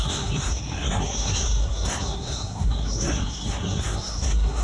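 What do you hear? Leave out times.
Wide flat paintbrush scraping paint across a stretched canvas in quick back-and-forth strokes.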